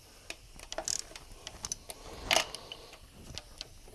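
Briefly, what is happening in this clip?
Hand socket ratchet working 13 mm intake-manifold bolts loose, with quiet irregular ratchet clicks and a few sharper metal clinks of the socket and wrench.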